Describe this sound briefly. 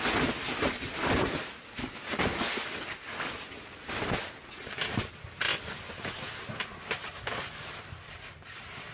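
Fabric rustling with many scattered clicks and knocks as someone moves about and handles a sleeping bag and gear.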